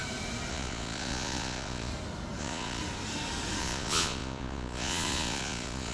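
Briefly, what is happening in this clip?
GEPRC CineLog 35 cinewhoop FPV drone flying: its motors and propellers whine, the pitch swooping up and down constantly with the throttle.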